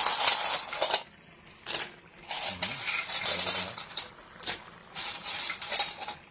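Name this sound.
snail shells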